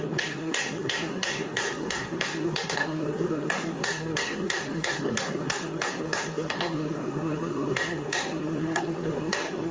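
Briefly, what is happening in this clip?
Hammer blows on red-hot 5160 steel knife blade against the anvil: hand forging of the blade, with a bright ring on many strikes.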